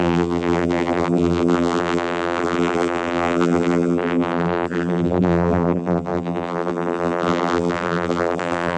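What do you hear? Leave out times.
Road traffic passing close by: engines and tyre noise, loud and continuous.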